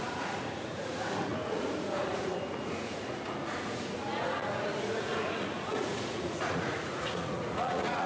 E 42nd St, Extension, NY, USA - Cleaning the Subway
MTA workers clean the subway floors and stairs at Grand Central/42st Street station
United States, April 2022